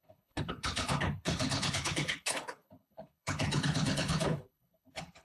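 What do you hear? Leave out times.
Compressed-air blow gun hissing in several long bursts as it blows dust off a wooden dresser. After a pause, a hammer strikes a chisel in quick runs of sharp taps, chipping old wood from inside the dresser frame.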